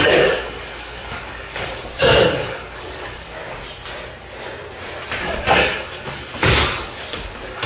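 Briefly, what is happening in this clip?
Boxing-glove punches landing during sparring: about fifteen sharp thuds at irregular spacing, some in quick pairs, with short vocal exhales or grunts from the boxers, echoing in a large room.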